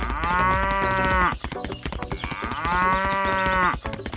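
Cow mooing twice: two long calls of about a second and a half each, the pitch rising and then falling.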